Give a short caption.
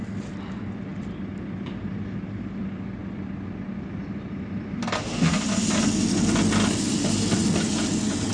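JCB backhoe loader's diesel engine running under load as the backhoe digs a trench, with scattered knocks and scrapes of the bucket on gravel and stones.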